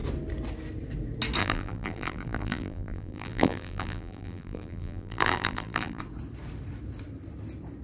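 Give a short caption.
Metal wrench clinking and scraping against a bicycle's rear axle nut and frame.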